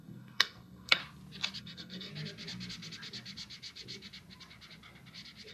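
Felt-tip marker colouring on grid paper: a rapid, rhythmic back-and-forth scratching of the tip on the paper. It comes after two sharp clicks about half a second apart near the start.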